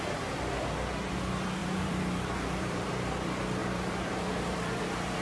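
Steady, loud din of a packed street festival: an even wash of noise with a low steady hum under it and no single sound standing out.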